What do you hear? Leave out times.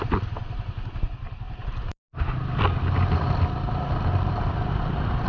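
Motorcycle running while being ridden.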